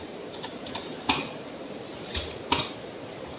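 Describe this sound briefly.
Scattered, irregular clicks of a computer keyboard and mouse, about ten in all.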